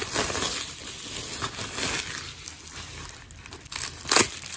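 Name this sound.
bubble wrap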